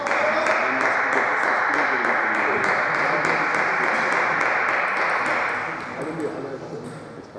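A loud, steady rushing noise that starts with a short rising whine just after the start and fades out near the end, over a murmur of voices in a sports hall. Light clicks of table-tennis balls sound through it.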